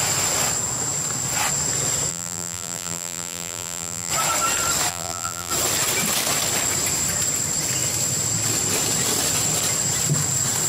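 Forest ambience with a steady high-pitched insect drone. A faint, thin, broken call comes about four and a half seconds in, and a sharp click about six seconds in is the loudest sound.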